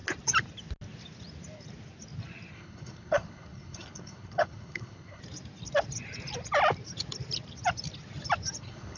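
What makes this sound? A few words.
francolin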